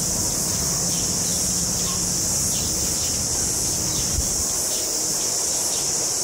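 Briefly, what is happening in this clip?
Steady high-pitched chorus of insects shrilling outdoors.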